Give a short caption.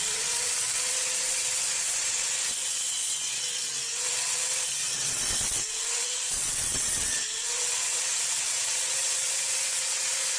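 Bosch GWS 060 angle grinder on a chop-saw cutting stand, spinning up to a steady whine and cutting through rectangular steel tubing with an abrasive cut-off disc.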